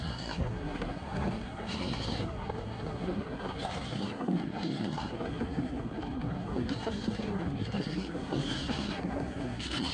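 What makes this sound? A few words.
gull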